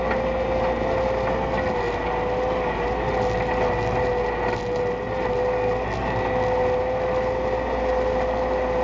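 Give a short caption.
Skid steer engine and hydraulics running steadily at high revs while plowing snow, with a constant whine.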